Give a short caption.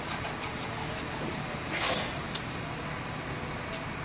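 Engine of the concrete pump and ready-mix truck running steadily during the slab pour.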